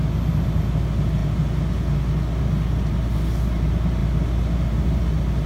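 Dell XPS desktop's cooling fans running steadily as the computer boots, a constant whir over a low hum.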